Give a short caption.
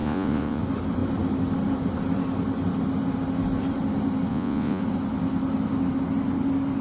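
Hyundai 220 crawler excavator's diesel engine running steadily under load as it digs into a hillside, with occasional sharp knocks from the bucket and rocks.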